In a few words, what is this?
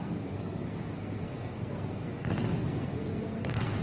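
basketball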